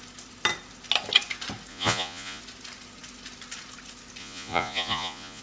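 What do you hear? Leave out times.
A metal ladle scraping and clinking against a ceramic bowl and a stainless-steel food jar as soup is scooped and poured into the jar, with liquid slopping.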